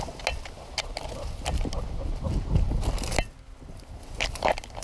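Tall grass and brush rustling and crackling against a camera worn by a Labrador retriever as she pushes through, with a low rumble of movement and several sharp snaps, the loudest about three and a half seconds in.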